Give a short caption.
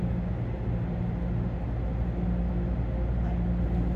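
Steady low hum of a stopped AeroTrain people-mover car, heard from inside the car.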